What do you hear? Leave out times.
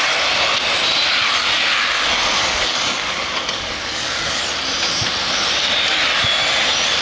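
Several radio-controlled on-road racing cars lapping the track, their small motors making a high-pitched whine that rises and falls in pitch as the cars speed past.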